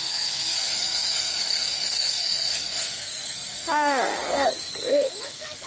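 Electric Belt CP radio-controlled helicopter in flight, its motor and rotor giving a steady high-pitched whine. A person's voice comes in briefly about three and a half seconds in.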